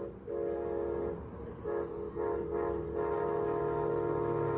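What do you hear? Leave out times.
An Amtrak P42DC diesel locomotive's multi-chime air horn sounds several blasts.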